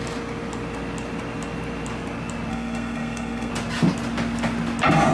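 Small alcohol-fired Stirling engine driving a brass desk fan, running with a steady hum and light, regular ticking from its mechanism. A loud thump near the end.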